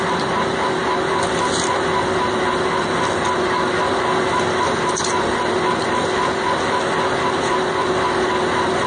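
Steady machine-like hum and hiss, with a low steady tone and a fainter higher tone pulsing a few times a second.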